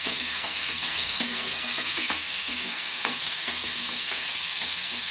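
Onions and green peas sizzling in hot oil in a non-stick kadai while a flat spatula stirs them, its strokes scraping and ticking against the pan over the steady sizzle. The sizzle cuts off suddenly at the very end.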